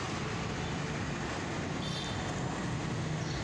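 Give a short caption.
Steady road traffic noise from a highway, a continuous rumble with short light ticks now and then.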